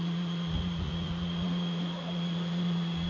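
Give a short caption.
B-29 main landing gear retracting during a gear swing test: the electric retraction motor whines.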